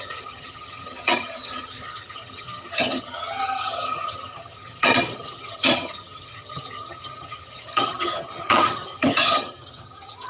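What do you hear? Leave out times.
A metal ladle scraping and knocking against an aluminium karahi as tomato paste is scooped out.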